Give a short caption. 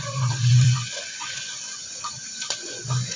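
Cumin seeds sizzling in hot oil in an aluminium pressure cooker.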